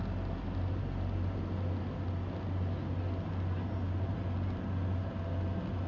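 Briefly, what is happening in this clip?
A passenger boat's engine running steadily under way: a constant low drone over the rush of water churned up in its wake.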